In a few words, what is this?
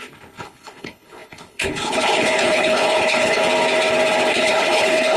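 bandsaw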